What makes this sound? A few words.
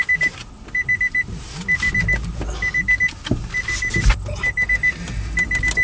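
car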